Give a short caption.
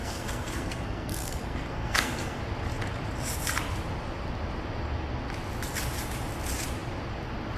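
Hand knife scraping and carving the rough white edging of a prop sarcophagus: short, irregular scratchy strokes, a dozen or so.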